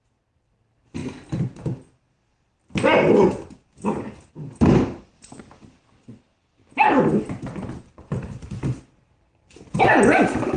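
Italian greyhound barking and yipping in play, in short bursts starting about a second in, loudest near the end.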